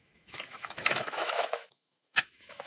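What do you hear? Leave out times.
Close handling noises of packing: cosmetic cases and fabric and mesh toiletry pouches being picked up, rustled and set down, with short scrapes and clicks in irregular bursts.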